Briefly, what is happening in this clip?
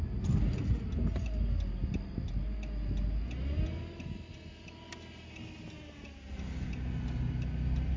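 A 2012 Dodge Grand Caravan heard from inside the cabin while creeping at very low speed: a low rumble with a whine over it that slowly rises and falls in pitch, and a few light clicks.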